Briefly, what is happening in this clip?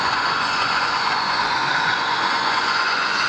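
Scale RC model trucks' onboard sound modules playing diesel truck engine sound through small speakers, with shifting pitch, over the steady noise of a busy exhibition hall.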